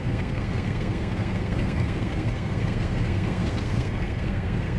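Engine and tyre noise of a moving vehicle heard from inside its cabin: a steady low rumble while driving along the highway.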